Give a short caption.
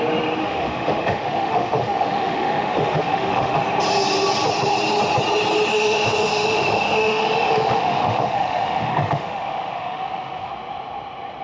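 Nankai 9000 series electric train running past along the platform: motor whine, wheels clicking over rail joints and a rushing of running noise.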